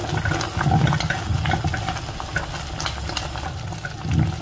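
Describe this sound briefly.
A pan of sago pearls and vermicelli bubbling at the boil, stirred now and then with a wooden spoon.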